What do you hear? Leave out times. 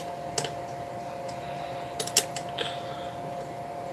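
Small metal clicks of an open-end wrench being fitted to and turned on the pillar-post nuts of a 31-day clock movement's brass plates, several scattered clicks over a steady faint hum.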